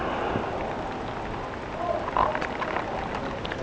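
Steady rain falling in a thunderstorm, an even hiss with a few sharp drop ticks in the second half.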